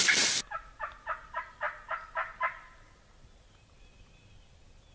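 Loud noisy sound cuts off about half a second in. It is followed by a bird's rapid rattling call: about ten quick pitched notes in a run lasting about two seconds.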